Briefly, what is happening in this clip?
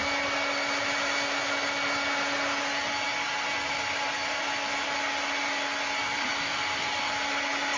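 An electric motor appliance runs steadily with a hum and a hiss.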